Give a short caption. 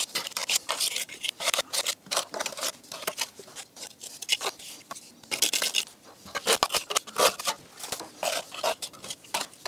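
Steel pointing trowel scraping mortar off a hawk and pressing it into the joints of an old brick wall: irregular short scrapes and clicks of metal on mortar and brick.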